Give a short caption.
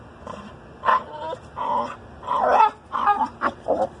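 Bulldog whining.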